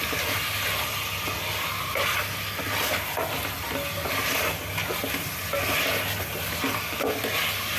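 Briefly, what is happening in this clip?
Wooden spatula stirring and scraping marinated chicken pieces around an aluminium pot, with a few sharp knocks against the pot, over a steady sizzle of the chicken frying in oil.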